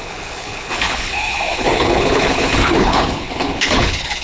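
Passenger doors of a Tobu 30000 series train sliding, ending in a sharp thud about three and a half seconds in.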